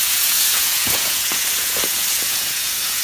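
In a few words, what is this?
frying meat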